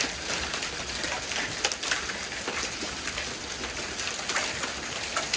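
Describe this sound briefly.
Heavy storm rain mixed with small hail pelting a wooden deck: a steady hiss packed with sharp ticks.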